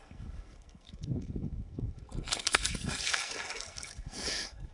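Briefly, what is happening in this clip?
Shallow water splashing and sloshing at the shore in two irregular spells.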